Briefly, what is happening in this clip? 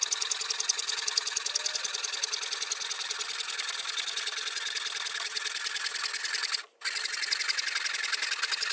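Handsaw cutting crosswise through the ends of wooden tabletop boards and the plywood clamped beneath them.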